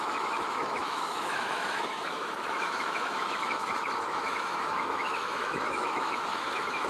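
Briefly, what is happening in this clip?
Gas torch flame hissing steadily into a clay crucible as it melts gold powder.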